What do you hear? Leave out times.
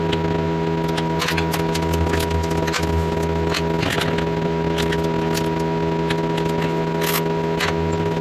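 Scattered sharp clicks and light knocks, about a dozen of them, from hands handling trim pieces and tools while mounting a slat wall, over a steady hum.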